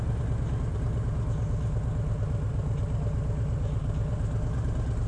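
Harley-Davidson Fat Bob 114's Milwaukee-Eight V-twin running steadily at low revs, a fast, even low pulse with no revving.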